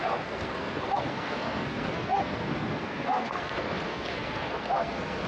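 Steady rush of wind on the microphone over shallow sea water lapping, with about five short faint sounds at irregular moments.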